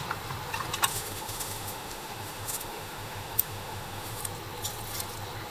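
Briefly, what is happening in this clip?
Irregular small clicks and taps of gloved hands handling hard plastic and metal toy truck parts, a cab and chassis, on a work mat.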